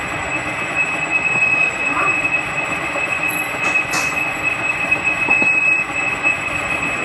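Bridgeport mill spindle turning at about 500 RPM while a half-inch lathe tool bit takes a light finishing pass across the bottom of the spindle nose, with a steady high-pitched squeal over the running machine.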